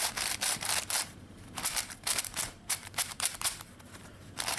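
Plastic MF5S 5x5 speed cube being turned fast: quick runs of clicking, slightly scratchy layer turns, with two short pauses, about one and a half seconds in and near the end.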